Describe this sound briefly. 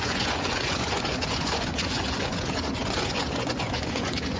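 Jet ski engine running steadily under way, heard from the handlebars under a loud, even rush of noise.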